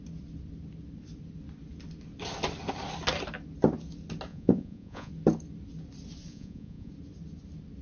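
Handling noises while a small model-train motor is worked on by hand: a second of rustling, then three knocks about a second apart, over a steady low hum.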